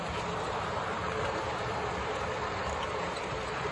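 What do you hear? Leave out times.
Model train running past on its track, the locomotive's electric motor and the cars' wheels making a steady whirring noise.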